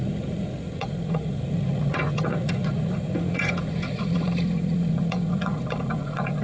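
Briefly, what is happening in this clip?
1971 Evinrude 6 hp two-stroke outboard running slowly, its pitch wandering, with scattered clicks and knocks.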